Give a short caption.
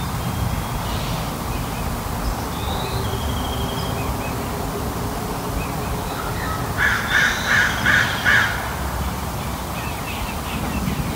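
Forest ambience.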